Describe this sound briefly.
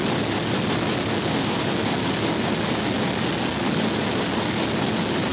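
Steady, even hiss with no separate knocks, clicks or tones.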